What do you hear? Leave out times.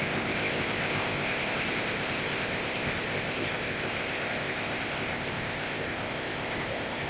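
Heavy rain pouring down onto a street: a loud, steady, even hiss of rainfall.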